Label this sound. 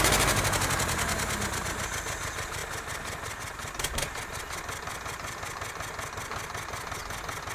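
tractor engine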